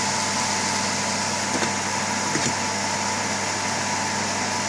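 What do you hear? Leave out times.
A steady motor hum with hiss in the kitchen while a pan simmers on a gas hob.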